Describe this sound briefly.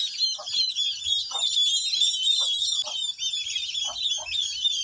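A brood of turkey poults peeping without pause, many high, overlapping chirps.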